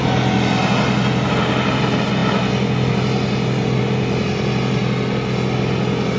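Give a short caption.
Massey Ferguson 1736 compact tractor's diesel engine running steadily under load, driving a front-mounted MF1410 two-stage snow blower as it throws snow.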